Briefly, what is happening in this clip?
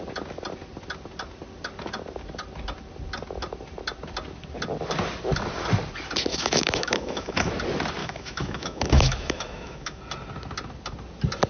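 Ansonia Marquis crystal regulator clock ticking steadily.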